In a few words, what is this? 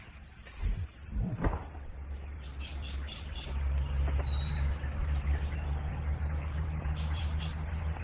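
insects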